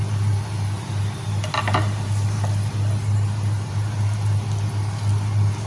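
A steady low hum, with two short clicks or taps a little under two seconds in.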